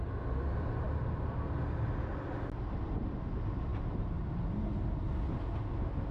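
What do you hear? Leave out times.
A fishing boat's engine runs steadily under way, mixed with water rushing along the hull in rough seas.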